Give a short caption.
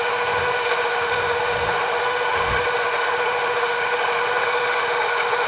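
Arçelik 3891 KT heat-pump tumble dryer running mid-cycle: a steady hum made of several fixed tones that holds without change.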